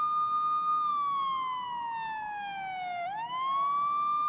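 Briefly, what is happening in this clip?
Emergency vehicle siren wailing.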